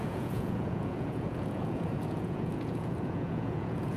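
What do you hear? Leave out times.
A fire engine's pump engine runs with a steady low drone.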